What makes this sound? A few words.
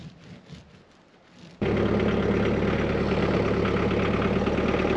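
tractor engine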